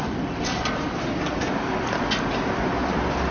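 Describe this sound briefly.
Steady rumbling kitchen background noise around a large steaming pot of boiling pork, with scattered light clicks and knocks from handling.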